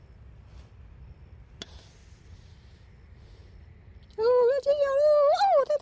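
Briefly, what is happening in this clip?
A few light clicks and taps from a stainless-steel lunchbox lid being handled.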